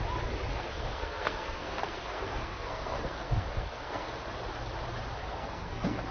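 Wind rumbling on the microphone over a steady outdoor hiss, with a few faint short knocks.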